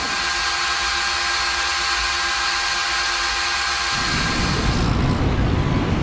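Steady loud hiss of a paint spray gun. About three and a half seconds in, the low rumble of a heavy truck's engine comes in, and the hiss stops a second later.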